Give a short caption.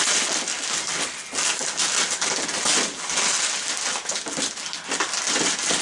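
Black plastic mailing bag rustling and crinkling in the hands, with many sharp crackles, as it is worked open and pulled off a cardboard parcel.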